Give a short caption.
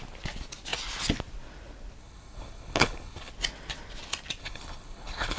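Stiff cardstock art cards handled and flipped through one by one: faint, scattered slides and flicks of card against card.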